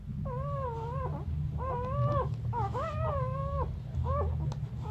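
Newborn puppy crying: a string of about five high, thin whining squeals, each about half a second long and arching up then down in pitch.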